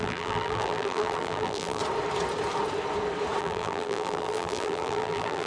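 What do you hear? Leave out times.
Riding noise from a bicycle on the road: a steady hum over a rumble.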